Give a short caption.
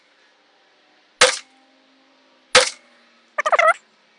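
Four suppressed shots from a PSA Jakl 300 Blackout pistol firing 125-grain supersonic FMJ rounds.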